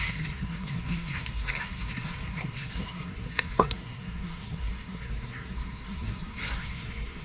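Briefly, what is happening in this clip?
Water trickling and sloshing.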